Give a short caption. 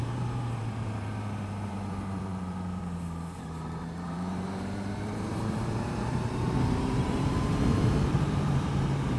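Honda CBR650F's inline-four engine through an IXIL aftermarket exhaust, running as the bike is ridden, its revs climbing and falling several times.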